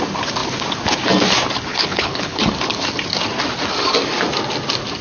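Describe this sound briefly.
Guinea pigs eating vegetables and shuffling about in their cage: an irregular run of small crunching clicks and rustles.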